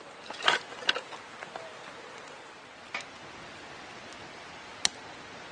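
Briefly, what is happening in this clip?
Split kindling fire burning in a perforated steel fire stand, crackling over a steady hiss.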